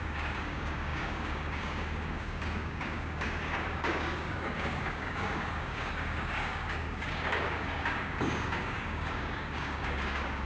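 Diesel engine of an excavator-based piling rig running steadily, with a few short knocks from the rig about three and a half and seven and a half seconds in.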